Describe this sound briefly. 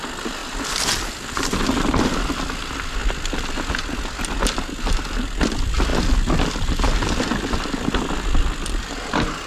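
Ibis Ripmo full-suspension mountain bike descending a rough trail: tyres crunching over loose rocks and the bike rattling, with many sharp clacks from rock strikes.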